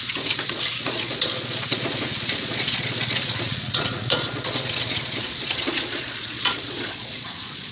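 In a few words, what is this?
sizzling pot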